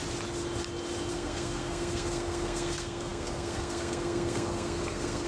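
Street ambience: a steady wash of road traffic noise with a steady mid-pitched machine hum, and a few faint clicks.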